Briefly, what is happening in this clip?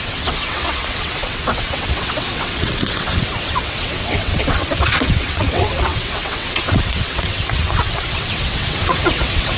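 Chickens clucking while they feed.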